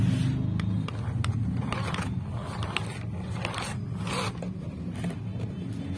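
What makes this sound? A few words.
toy RC car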